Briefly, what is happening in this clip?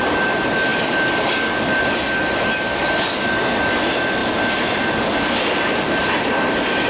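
Double-stack container freight train rolling past close by: a loud, steady rumble of steel wheels on rail, broken by many irregular clicks and clanks. A thin, steady high-pitched tone rides above it.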